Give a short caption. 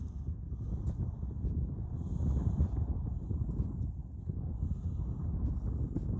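Wind buffeting the microphone in a steady low rumble, with faint rustling as a disposable face mask is unwound from a hand.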